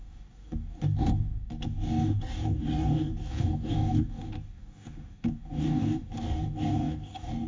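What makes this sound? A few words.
chainsaw file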